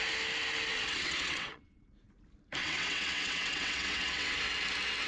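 Electric anchor windlass hauling in the anchor chain in two runs, the first about two seconds and the second about three, with a short pause between. It is worked in short runs, then stopped while the boat moves up over the chain, so the windlass does not take the boat's load.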